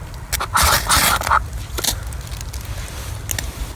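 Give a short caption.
Ferro rod scraped hard with a Schrade SCHF56 knife, throwing sparks onto feather-stick shavings.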